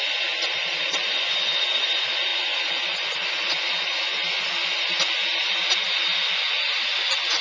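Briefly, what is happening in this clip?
Boeing 747-8's four GEnx-2B turbofan engines at taxi power as the jet turns onto the runway: a steady high-pitched whine over a rushing hiss.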